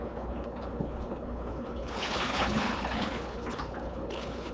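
Water poured from a cut-open plastic fish bag through a mesh net into a plastic bucket, splashing for about a second starting two seconds in.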